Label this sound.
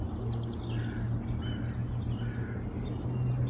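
bird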